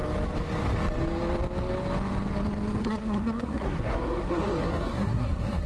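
Benelli 600i's inline-four engine pulling on the road, its pitch climbing slowly and then dropping back about four seconds in before rising again.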